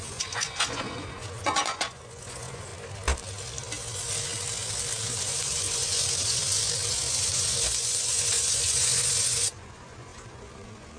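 Food sizzling on a hot griddle, a steady hiss, with a few sharp clacks about one and a half seconds in and one more shortly after. The sizzle cuts off suddenly near the end, leaving a low steady hum.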